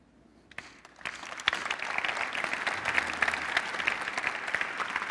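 Audience applauding, the clapping starting about a second in and keeping up steadily.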